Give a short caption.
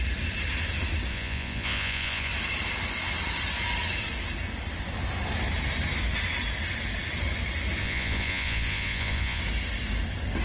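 CSX covered hopper cars rolling over a steel girder railroad bridge overhead: a steady deep rumble with a hiss of wheels on rail.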